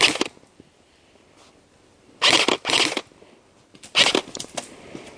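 Three short bursts of full-auto airsoft fire, each a fast, even run of sharp cracks, with near silence between them.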